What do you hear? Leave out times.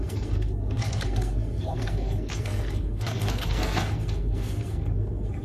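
Light crinkling and rustling of a thin plastic plant sleeve as a cat's head moves about inside it, in short irregular bursts, over a steady low hum.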